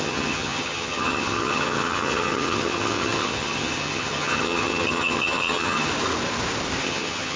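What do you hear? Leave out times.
Yamaha Ténéré 250's single-cylinder engine running in slow traffic, revving up several times as the bike pulls away, over the general noise of surrounding traffic.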